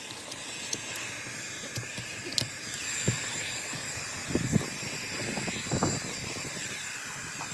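Handheld heat gun blowing with a steady hiss, warming a vinyl window decal so it adheres better in cold weather, and switched off near the end. A few soft knocks sound partway through.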